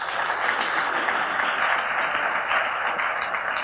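Audience applauding, a steady clapping of many hands.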